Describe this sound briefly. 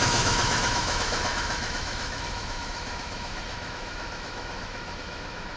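Diesel freight locomotive working hard under heavy throttle, pouring out black exhaust smoke. The engine comes in loud with a fast low pulsing.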